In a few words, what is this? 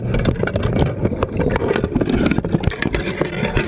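bubbles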